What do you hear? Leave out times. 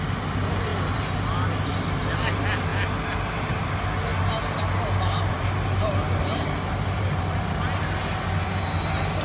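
A vehicle engine idling steadily, a constant low hum, with faint voices talking in the background.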